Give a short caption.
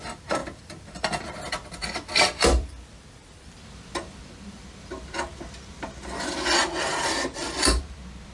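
Hand work on a vintage railway lamp under restoration: irregular rubbing and scraping strokes mixed with sharp clicks.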